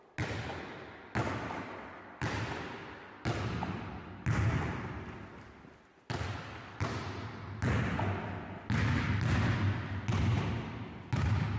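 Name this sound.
ball bounce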